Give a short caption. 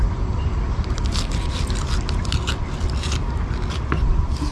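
Knife cutting through a wahoo's head and gills on a plastic fillet table.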